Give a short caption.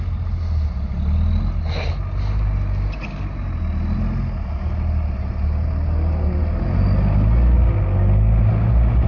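Off-road 4x4 vehicle engine working over rough ground, revving up and down in short surges.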